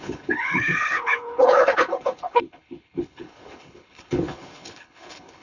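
Two drawn-out, slightly rising animal calls, then a harsher squawk, with scattered knocks and a brief rustle about four and a half seconds in.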